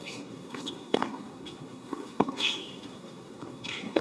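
Tennis rally on a hard court: sharp ball-on-racket strikes about every second, with a couple of short rubber shoe squeaks on the court surface between them.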